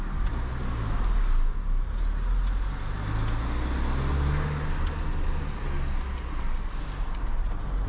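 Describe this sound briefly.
Mini One R50's 1.6-litre four-cylinder petrol engine heard from inside the cabin while pulling away at low speed: the revs rise and fall several times as it is shifted through the gears, over a steady low rumble.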